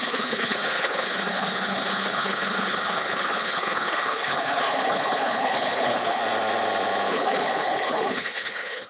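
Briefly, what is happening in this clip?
Team Associated AE Pro .28 nitro engine running on the bench with its pitch wandering up and down, not settling into a steady idle while its carburetor is still being tuned.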